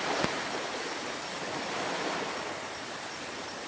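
Steady, even rushing noise, with a single sharp click about half a second in.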